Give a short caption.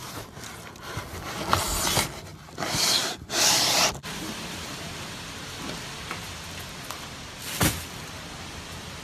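Cardboard boxes being loaded into a car: a knock.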